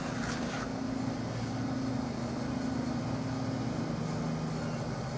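Steady low drone of running machinery, an engine or motor with a few held low tones, with faint rustling from handling a compressor air-filter element in the first second.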